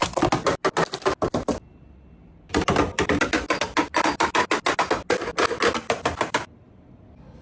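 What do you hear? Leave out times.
Plastic fridge bins and packaged food and drinks, such as milk cartons and yogurt cups, being handled and set in place: a dense, fast run of clacks, taps and knocks.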